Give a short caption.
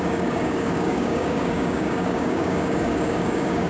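Kintetsu 2430-series and 2610-series electric train standing at the platform, its onboard equipment giving a steady hum with one even mid-pitched tone.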